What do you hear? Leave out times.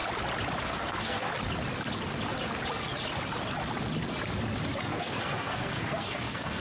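Running water, a steady even rush with no pauses.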